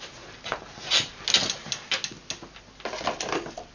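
Small hard objects clicking and rattling irregularly as someone rummages through them looking for a pin. There are louder clatters about a second in and again around three seconds.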